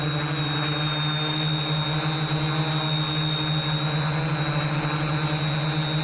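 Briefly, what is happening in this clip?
Quadcopter's electric motors and propellers humming steadily while it hovers and descends, heard from the camera mounted on its frame.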